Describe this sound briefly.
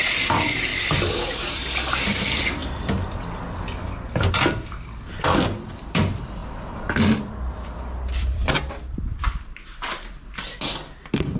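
Kitchen tap running hard into a stainless steel sink while a metal bowl is rinsed under it.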